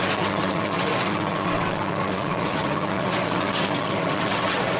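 A steady low electric hum, with a few faint rustles as a hand moves the bagged fish and packing inside a cardboard box.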